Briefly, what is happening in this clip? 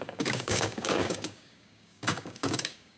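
Cordless power tools and batteries knocking and clattering as they are set down and shuffled into a hard plastic tool-box drawer.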